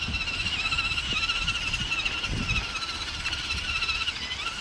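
Electric motor of a radio-controlled monster truck whining steadily, its pitch wavering slightly as the throttle varies, over irregular low knocks.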